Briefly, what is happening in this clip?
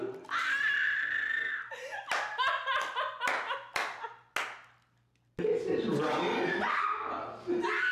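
Two women laughing hard, with shrieks and a long held cry.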